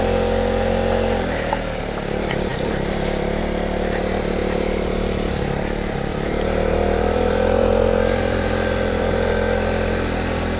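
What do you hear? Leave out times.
KTM 390 Duke's single-cylinder four-stroke engine running under way on a gravel road.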